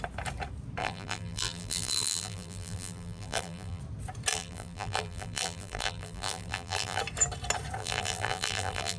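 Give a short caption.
Hands working on a motorcycle engine: scattered clicks and knocks of small metal and plastic parts being handled.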